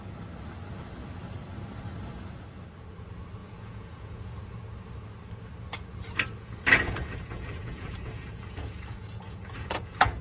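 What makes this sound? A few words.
hum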